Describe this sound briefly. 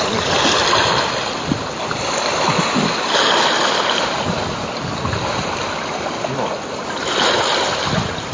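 Small sea waves lapping.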